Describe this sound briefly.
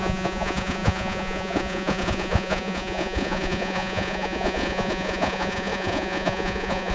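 Double-headed steam train, LMS Royal Scot 46100 and BR Britannia 70000, running past at low speed.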